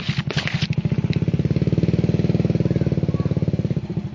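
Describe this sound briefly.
A small engine running steadily with a rapid, even low putter.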